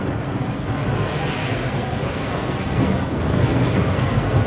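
Bus engine and road noise heard from the driver's seat inside the cab: a steady low drone while driving.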